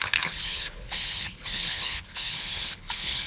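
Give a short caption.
Aerosol can of Duplicolor silver high-heat engine paint hissing in short, rapid bursts as a light coat is sprayed on.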